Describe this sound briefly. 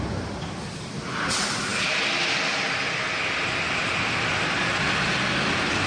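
Skyrush steel roller coaster train rushing over the track overhead.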